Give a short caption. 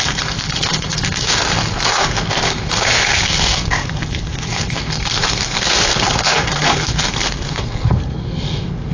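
Foil trading-card pack wrappers crinkling and tearing as packs are ripped open, with the cards inside handled and stacked, in a steady run of short crackling bursts.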